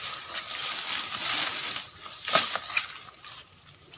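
Rustling and crunching in leaf litter and undergrowth, with a short knock right at the start and another about two and a half seconds in; it is quieter toward the end.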